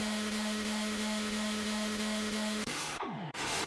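Heavily distorted, effects-processed audio: a loud buzzing tone held at one pitch for nearly three seconds, then pitch glides falling away and choppy, cut-up glitch noise near the end.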